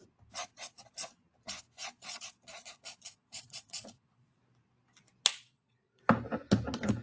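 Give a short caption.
Copic marker nib scratching and rubbing over drawing paper in many quick short strokes.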